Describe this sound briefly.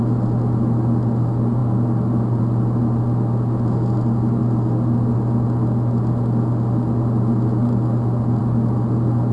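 Steady hum of DC TIG welding on 304 stainless steel with an Eastwood TIG 200, the arc held unbroken.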